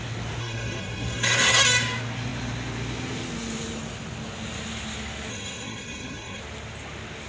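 A vehicle horn sounds once, a single short toot about one and a half seconds in, over a steady low rumble.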